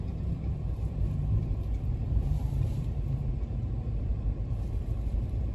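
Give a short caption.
Toyota HiAce minibus running, heard from inside the passenger cabin: a steady low rumble of its 2.8-litre diesel engine and road noise while driving.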